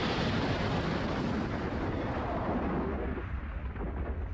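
Explosion and impact rumble of a jetliner crashing into swamp water. The dense roar holds steady, then dies away over the last second or so.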